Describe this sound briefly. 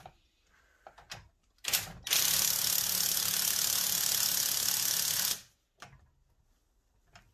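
A power wrench running the top nut on the piston rod of a Vauxhall Corsa C front suspension strut.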